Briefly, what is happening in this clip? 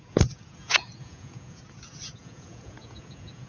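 Handling noise from the hunter's gear: a few sharp clicks and knocks with a short rustle.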